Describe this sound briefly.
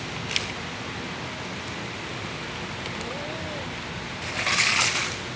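Two short rustling scrapes as pieces of cat food are scattered across a concrete floor.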